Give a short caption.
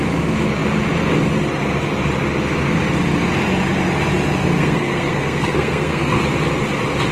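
Heavy diesel engines of a six-wheel crane dump truck and a Komatsu excavator running steadily.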